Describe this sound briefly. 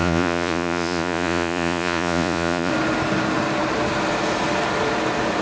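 Steady room hum and hiss with a constant low tone, like an electric fan running.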